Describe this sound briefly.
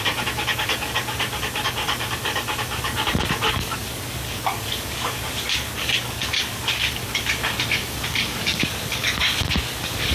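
A dog panting in quick, even breaths, over a steady low hum.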